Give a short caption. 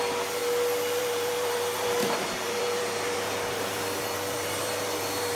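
Red canister vacuum cleaner running steadily with a constant motor whine while its floor nozzle is pushed over a carpet.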